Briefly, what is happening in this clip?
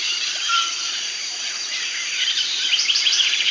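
Amazon rainforest dawn chorus: many birds chirping and calling over a steady high-pitched drone of insects.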